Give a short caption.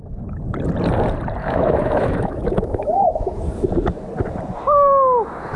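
Underwater churning and bubbling after a jump into a river, muffled and rumbling.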